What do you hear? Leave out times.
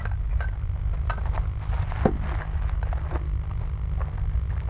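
Steady low rumble on the microphone, with scattered sharp clicks and clinks.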